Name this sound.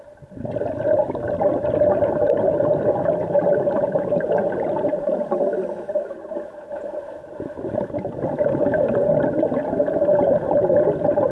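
scuba regulator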